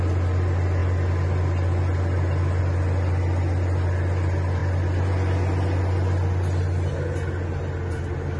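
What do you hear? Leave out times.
Scania 112 truck's six-cylinder diesel engine pulling steadily at highway cruise, heard from inside the cab as a steady low drone with road noise.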